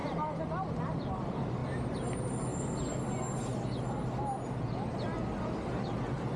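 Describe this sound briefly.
Busy city intersection traffic: a steady engine rumble from idling and passing vehicles, including large trucks, with people talking nearby.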